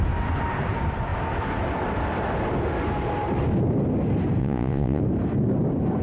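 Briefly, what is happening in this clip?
Twin jet engines of a Boeing 777 climbing out after takeoff.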